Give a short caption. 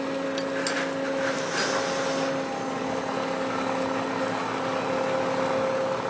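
Steady hum of ship and crane machinery at an even pitch.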